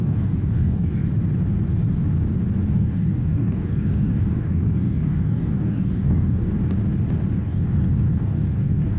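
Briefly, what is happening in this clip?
Steady, unchanging low roar of a Boeing 787 Dreamliner airliner's engines and airflow, heard from inside the cabin.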